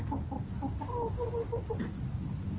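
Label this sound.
chicken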